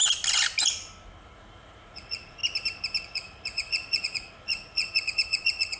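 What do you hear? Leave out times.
Rat squeaking.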